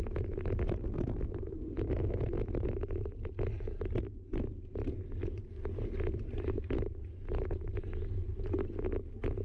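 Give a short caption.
Mountain bike riding fast over dirt singletrack, with wind noise on the microphone and a steady rumble of tyres on the trail. Frequent clicks and rattles come from the bike over bumps and roots.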